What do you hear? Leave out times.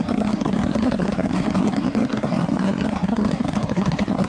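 Aerial fireworks.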